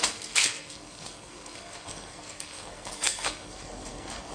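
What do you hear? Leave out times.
Kitchen handling noises: three short bursts of clatter and scraping.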